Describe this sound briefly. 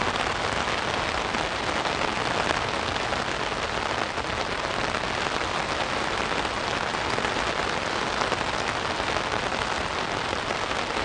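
Steady rain falling on an umbrella overhead and on the sea: an even hiss.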